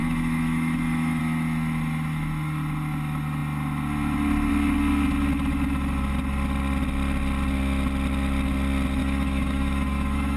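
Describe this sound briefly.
Single-cylinder two-stroke gasoline engine (DLE 30) of an RC Beaver floatplane in flight, heard from on board.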